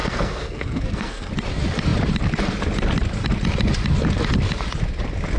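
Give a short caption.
Electric mountain bike rolling down a rough dirt trail: tyres crunching over dirt and roots, with many sharp rattles from the chain and frame over a low rumble.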